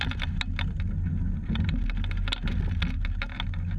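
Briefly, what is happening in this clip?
Double scull rowing shell under way, heard through a camera fixed to the boat: a steady low rumble with dense clicking and rattling from the moving sculling gear.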